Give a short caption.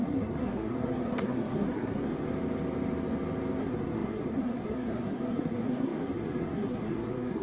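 New Holland T9040 tractor's diesel engine running steadily under load while pulling an air drill, heard from inside the cab as an even drone with several steady tones. A few brief clicks come here and there.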